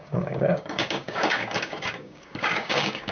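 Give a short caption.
Narrow yellow masking tape being pulled from its roll in a clear plastic holder, with several bursts of fine crackling clicks.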